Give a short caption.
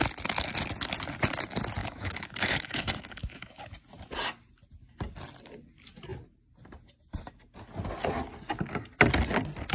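Clear plastic figure packaging crinkling and rustling as it is handled and pulled away from the figure, in bursts with a few short pauses.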